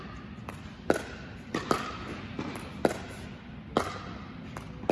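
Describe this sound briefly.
Pickleball paddles striking a hard plastic pickleball back and forth in a soft backhand dink rally.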